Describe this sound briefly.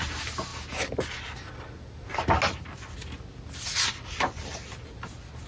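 Pages of a large paper booklet being turned and handled: faint, brief rustles of paper at intervals.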